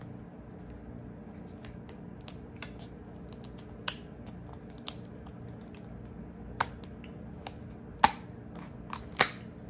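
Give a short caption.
Kitchen scissors snipping and cracking through cooked king crab shell: irregular sharp snaps and crackles, some louder than others, over a faint steady hum.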